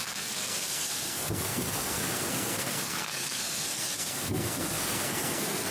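Fountain jets spraying water that splashes down in a steady hiss, with a short low thump about one and a half seconds in and another about three seconds later.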